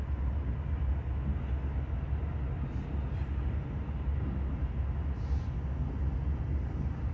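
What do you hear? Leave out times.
Low, steady rumble of a distant set of diesel locomotives approaching slowly.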